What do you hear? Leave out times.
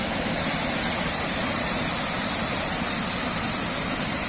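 Water rushing steadily over a wide stone ledge and falling in a thin curtain into a pool below.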